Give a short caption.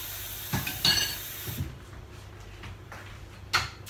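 Kitchen clatter: scattered knocks and clinks of dishes, pans and utensils.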